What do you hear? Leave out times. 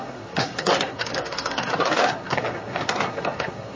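Irregular knocks and clanks of gear on a fishing boat's deck over the steady low hum of the boat's engine.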